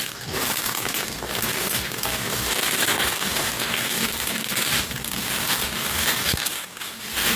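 Dry leaves and twigs rustling and crackling as someone pushes through dense undergrowth, with one sharp knock or snap about six and a half seconds in.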